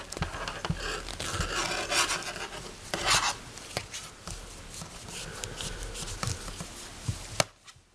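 Wool yarn and circular knitting needles being worked by hand: steady rubbing and scratching with many small needle clicks as cable and purl stitches are knitted, and one sharper click near the end.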